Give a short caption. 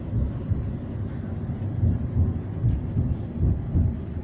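Tram pulling away from a stop and running on its rails, heard from inside the car.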